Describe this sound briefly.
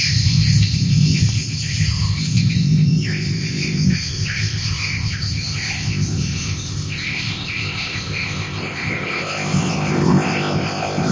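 Many small birds chirping and trilling without pause.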